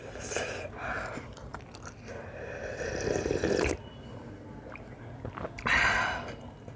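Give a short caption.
Close-up eating sounds: slurps of hot soup from a spoon.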